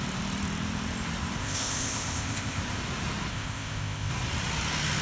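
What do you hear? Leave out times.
City bus engine running, heard from inside the bus, with the noise of traffic alongside.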